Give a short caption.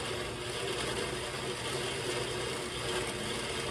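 Horizontal metal-cutting band saw running steadily, its blade slowly feeding down through a metal tube under the saw arm's own weight.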